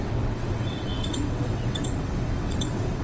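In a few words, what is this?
computer mouse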